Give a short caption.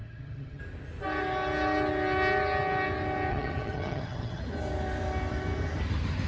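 Norfolk Southern diesel locomotives blowing a multi-note air horn as a loaded coal train approaches a grade crossing.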